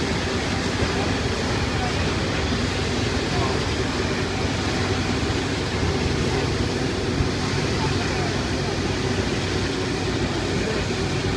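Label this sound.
jet airliner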